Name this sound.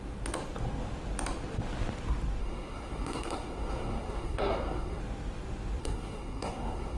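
computer mouse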